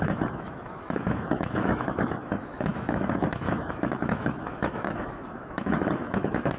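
Fireworks display: aerial shells bursting one after another in a near-continuous run of booms. The bursts thin out briefly about half a second in, then come thick again.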